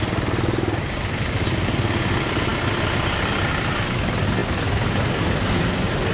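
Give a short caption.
Steady street traffic close by: motor scooters and cars passing with their engines running, a continuous low rumble with no sharp events.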